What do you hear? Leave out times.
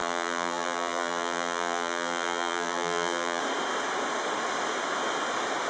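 Steady rushing hiss of machinery as an 1878 Godard & Massey compound rotative beam engine turns over without steam, with no distinct beat or knocks.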